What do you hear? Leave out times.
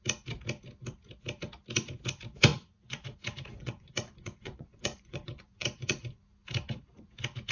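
Lever pick and tension wrench working inside a Union J2201 five-lever mortice sashlock. The pick is worked back and forth to lift the levers up against their fences toward the true gates. It makes rapid, irregular clicking and ticking, broken by a few short pauses.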